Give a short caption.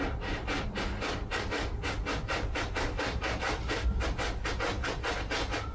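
A cat digging in granular litter in a litter box.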